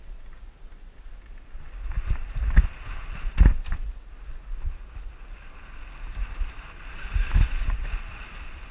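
Mountain bike riding fast down a dirt singletrack: wind rumbling on the camera microphone and tyre hiss on the dirt, broken by several sharp knocks as the bike jolts over roots and rocks, the loudest about three and a half seconds in.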